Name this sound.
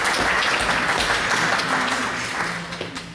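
audience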